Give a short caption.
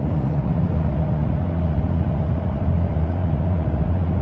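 Scania Wright Solar single-deck bus heard from inside the saloon at a steady cruise: a continuous low engine drone with road and tyre noise and a faint steady whine.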